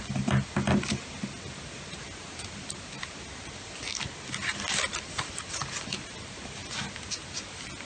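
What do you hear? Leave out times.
Square sheet of origami paper being folded and creased by hand.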